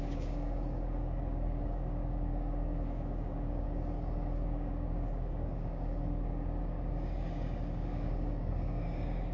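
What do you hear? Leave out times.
A car engine idling steadily, heard from inside the cabin.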